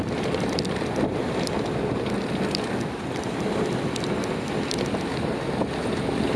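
Wind buffeting the microphone of a moving camera: a dense, steady rumble, with scattered light clicks and rattles over it.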